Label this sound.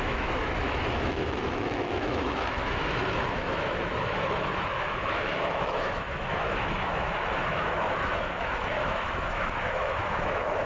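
jet engine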